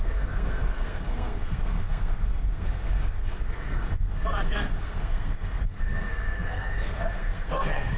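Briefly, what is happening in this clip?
Typhoon wind rumbling steadily.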